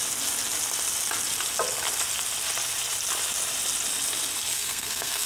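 Fish fillets sizzling steadily in butter and olive oil in a cast-iron skillet, nearly cooked through. A couple of light clicks sound about a second and a half and one and a half seconds in.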